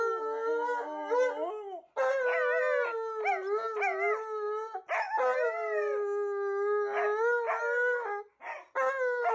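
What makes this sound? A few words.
dog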